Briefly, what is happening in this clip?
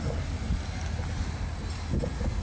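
Automatic hot-air PVC roofing welders running: a steady low mechanical hum.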